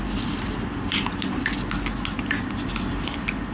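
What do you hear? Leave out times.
Thin insulated wires being twisted together by hand: faint scattered ticks and rustles of wire and paper.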